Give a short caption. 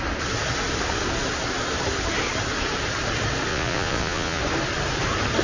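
Steady hiss of oil sizzling in a deep-frying wok.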